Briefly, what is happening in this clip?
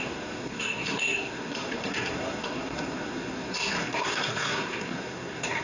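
Ceramic plates and bowls clinking and clattering as they are set into the wire racks of a dishwasher.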